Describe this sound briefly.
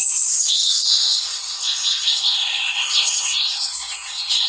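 Birds chirping and singing, with many quick calls and trills.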